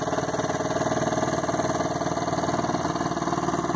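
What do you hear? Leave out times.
Small Honda four-stroke outboard motor running steadily at idle out of the water, its propeller in the air.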